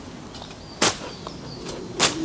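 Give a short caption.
The back of a folding saw swung through stinging nettles.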